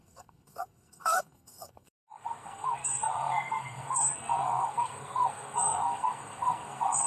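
Animal and bird calls: a few short scattered squeaks, then, after an abrupt change about two and a half seconds in, a steady chorus of calls repeating about once a second with high chirps over it.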